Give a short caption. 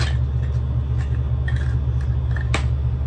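A steady low hum runs throughout, with a dozen or so scattered light clicks and taps of small objects being handled.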